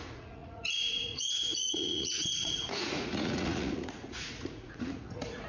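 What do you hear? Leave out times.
Packing and handling noises: scattered taps and thumps.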